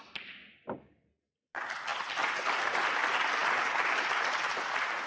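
A snooker cue strikes the cue ball with a sharp click, a second click follows as it hits the blue, and a dull thud comes about half a second in. From about one and a half seconds in, the audience applauds the pot, loud and steady, beginning to fade near the end.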